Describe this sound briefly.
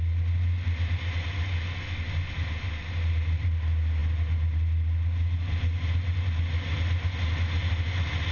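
A Mini driving along a winding road, heard from a camera mounted outside on the car: a steady low engine and road rumble under a loud hiss. The hiss eases briefly several times.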